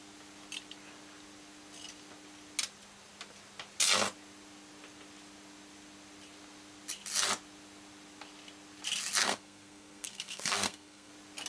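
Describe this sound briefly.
Microwave oven transformer humming steadily, broken by short crackling bursts at irregular spacing as high-voltage arcs jump across the MIG-wire electrodes of a makeshift Jacob's ladder.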